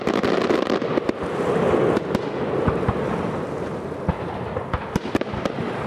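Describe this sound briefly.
Aerial firework shells bursting in rapid succession: a dense run of bangs over a continuous rumble.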